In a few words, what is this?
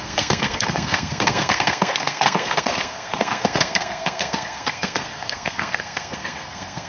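horse hooves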